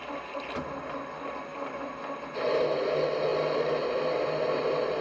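Small metal lathe running, with a click about a second in. From about two and a half seconds in, a louder cutting noise: a single-point threading tool taking a light 3-thousandths pass along the thread. It stops just before the end.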